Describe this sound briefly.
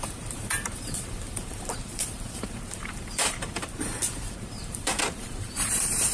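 Scattered sharp clicks and knocks of items being handled and set down.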